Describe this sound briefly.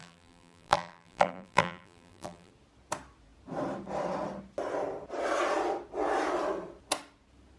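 Small magnetic balls clicking as they snap together, with stretches of rattling and rubbing as clusters of them are pressed and rolled into blocks on a hard tabletop.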